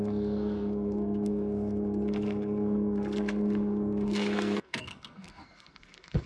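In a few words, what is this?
trolling motor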